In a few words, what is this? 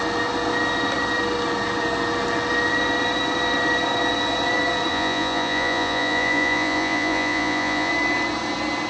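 meat grinder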